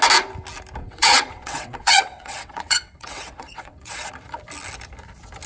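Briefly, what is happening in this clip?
Socket ratchet on a long extension clicking as it works a rusty carburetor mounting bolt loose on a small Subaru engine.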